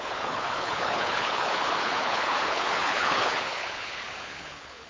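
Ocean waves on a shore: one wave surges in, building to its loudest about three seconds in, then washing back and fading.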